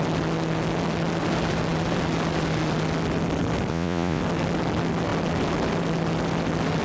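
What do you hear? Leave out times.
Multirotor camera drone's motors and propellers buzzing steadily in flight, picked up by the onboard microphone.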